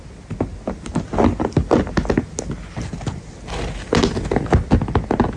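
Irregular taps, clicks and fabric rustles of a soft-sided pet carrier and fleece blanket being handled while cat paws push and scrabble at it. The loudest knock and rustle comes about four seconds in.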